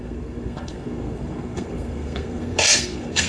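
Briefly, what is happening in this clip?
Metal spoon and fork clinking and scraping on a ceramic plate while eating: a few scattered clinks.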